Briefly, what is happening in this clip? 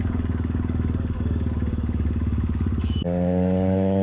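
Jawa Perak's 334 cc single-cylinder engine running steadily while the motorcycle is ridden along the road.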